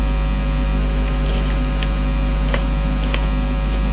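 Steady electrical mains hum in the recording, with three faint mouse clicks about two to three and a half seconds in.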